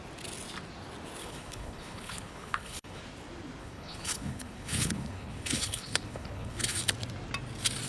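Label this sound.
knife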